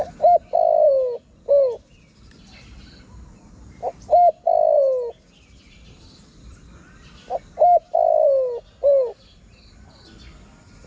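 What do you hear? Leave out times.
Spotted dove cooing.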